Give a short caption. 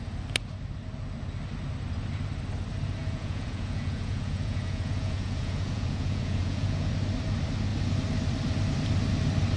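Canadian National diesel freight train approaching and passing.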